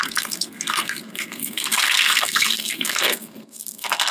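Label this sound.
pouring water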